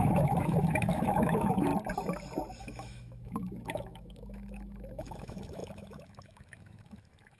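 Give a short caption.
Water gurgling and bubbling around a camera held underwater, coming in loud bursts with quieter spells and a few sharp clicks between them.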